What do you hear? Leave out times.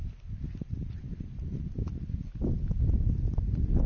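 Footsteps on ploughed field soil: a run of short, uneven thuds.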